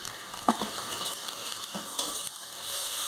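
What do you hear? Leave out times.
Onions sizzling in hot oil in a pressure cooker as ginger-garlic paste is scraped in and stirred with a spoon, with a few sharp clicks of metal against the pot.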